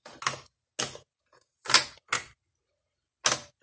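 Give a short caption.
Uneven run of short plastic clicks and knocks as the brush rolls and the hinged brush guard are fitted back into the underside of a Roomba 676 robot vacuum.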